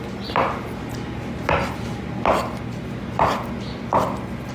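Chef's knife slicing peeled overripe bananas into chunks, the blade knocking down onto a plastic cutting board about seven times, roughly once a second.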